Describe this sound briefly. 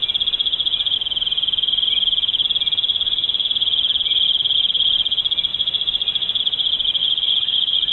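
Night insects chirring: a faint, steady, high-pitched trill of very rapid pulses.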